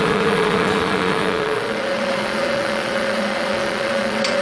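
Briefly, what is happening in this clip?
Small USB desk fan running: a steady motor hum under an even airy hiss.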